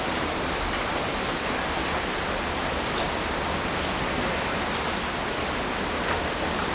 captured from my bedroom window at dawn; rain, thunder, bark...
equipment used: Sony MZ-R70 and ECM-MS907.